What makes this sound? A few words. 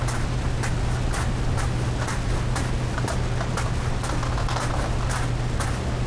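twisty puzzle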